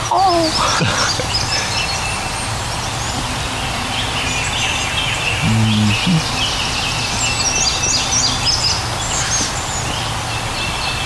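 Wild songbirds chirping and trilling in woodland. About half a second in there is a brief louder call falling in pitch, followed by a sharp knock.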